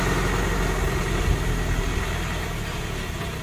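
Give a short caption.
Motor vehicle engine idling.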